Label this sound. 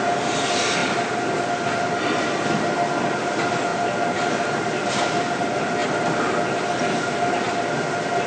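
background hum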